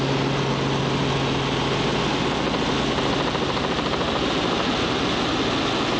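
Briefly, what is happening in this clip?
Helicopter engine and rotor running steadily in cruise, heard from inside the cabin: a loud, unbroken drone with a strong low hum.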